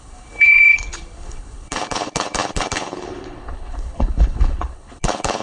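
A shot timer beeps once, and about a second later an open-division pistol with a compensator fires a fast string of six shots. After a pause of about two seconds, another rapid string begins near the end.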